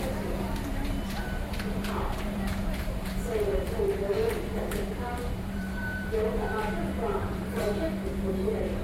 Taipei, Taiwan - At MRT stations
31 October 2012, ~21:00